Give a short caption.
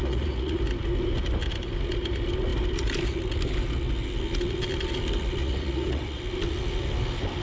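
Wind buffeting the microphone and road noise during a bicycle ride, with a steady hum underneath and scattered sharp clicks.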